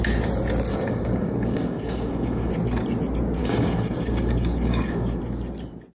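Kittens batting plastic cat toys: many light clicks and taps over a steady low hum and a thin high whine. The sound cuts off abruptly about six seconds in.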